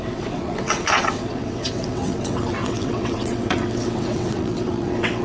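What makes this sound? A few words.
utensils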